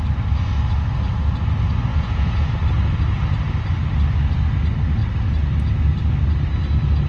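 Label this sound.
combine harvester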